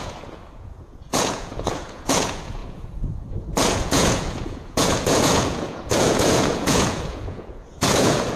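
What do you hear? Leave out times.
Fireworks exploding.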